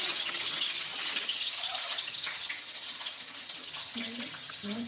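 Steady sizzle of food frying in oil, with a spoon stirring wet spice paste in a steel bowl; the sizzle eases off slowly.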